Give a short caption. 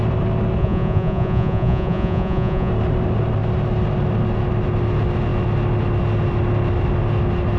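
KTM 790 Adventure motorcycle's parallel-twin engine running at a steady cruising speed under constant throttle, its pitch holding level.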